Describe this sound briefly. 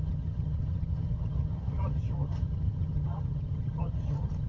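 Mazda Miata's four-cylinder engine idling steadily, heard from inside the open cabin.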